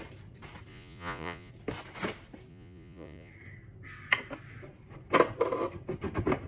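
Irregular light clicks, clinks and knocks of small hard objects being handled and set down during furniture assembly, with a brief rustle about four seconds in and the loudest knock about five and a half seconds in.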